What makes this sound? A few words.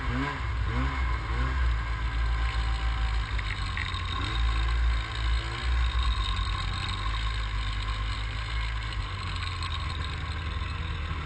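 snowmobile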